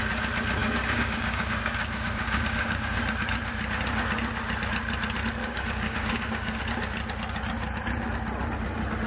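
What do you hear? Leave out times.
Kawasaki KZ1000's air-cooled inline-four idling steadily through a one-off custom exhaust, with a deep low note.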